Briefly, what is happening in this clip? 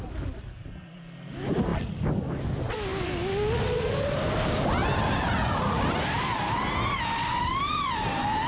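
An FPV racing quadcopter's brushless motors whine, the pitch rising and falling with the throttle.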